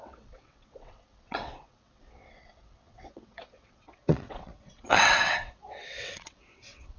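Sipping and swallowing coffee from a glass mug, with small mouth clicks, then the mug knocked down on the wooden table a little before halfway, followed by two loud breathy sounds from the mouth.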